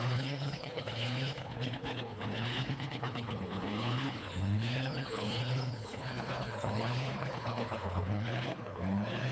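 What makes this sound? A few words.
truck engine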